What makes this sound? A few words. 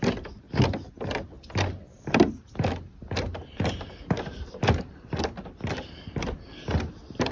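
footsteps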